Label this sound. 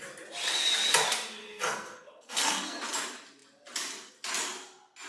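power drill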